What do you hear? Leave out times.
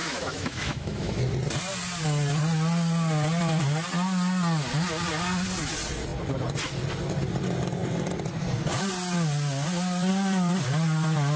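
Petrol chainsaw running at high revs as it cuts into a palm trunk, its pitch wavering and dipping under load.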